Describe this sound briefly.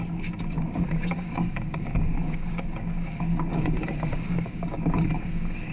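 Sportfishing boat's engine running with a steady low hum, with scattered sharp knocks and clicks on top.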